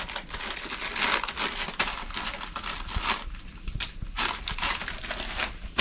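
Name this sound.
plastic packaging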